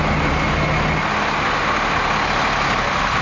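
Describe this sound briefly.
Fire engines idling close by: a steady, heavy engine hum under a constant wash of noise.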